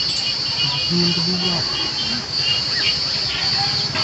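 Steady high-pitched insect drone with short high chirps over it, and faint distant voices briefly about a second in.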